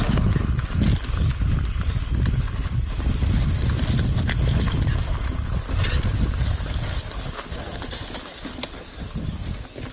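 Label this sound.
mountain bike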